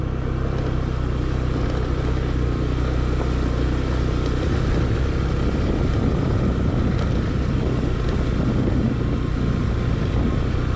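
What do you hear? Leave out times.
Motor scooter's engine running at low speed on a rough, rutted dirt track, with road and rattle noise over a steady hum.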